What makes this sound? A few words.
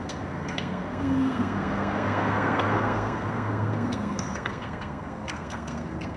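oil draining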